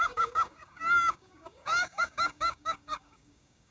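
High-pitched cackling laughter: runs of rapid 'ha-ha' bursts, about five a second, with one longer drawn-out note about a second in. It stops shortly after three seconds in.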